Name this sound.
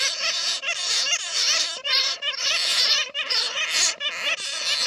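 bat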